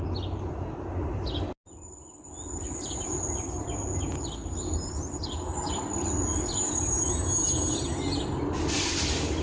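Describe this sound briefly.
Backyard songbirds chirping and trilling in a busy chorus, many short rapid trills repeating throughout, over a low steady background rumble.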